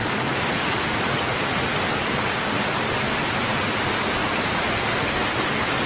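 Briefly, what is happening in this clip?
Steady, even rush of water, mostly a high hiss with little low rumble.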